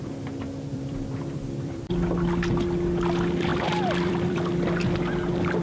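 Water splashing and slapping as a swimmer paddles and kicks on an inflatable float, over a steady low hum. About two seconds in, the sound becomes louder and the splashes begin.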